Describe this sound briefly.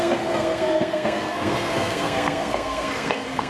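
Red Meitetsu electric train running along the adjacent track, its wheels clacking over rail joints. Its traction motors give a whine that falls slowly in pitch as it slows.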